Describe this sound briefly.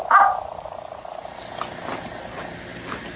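A person biting into a potato chip with bean dip and chewing it.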